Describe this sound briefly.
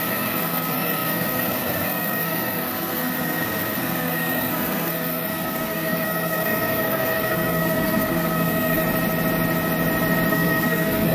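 Helicopter turbine engine and rotors heard from inside the cabin during takeoff and climb: a steady high whine over a steady mechanical drone with several held tones.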